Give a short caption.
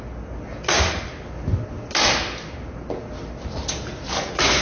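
Staple gun firing into the wooden frame of a lattice panel, fastening a sheet of paper along its edge.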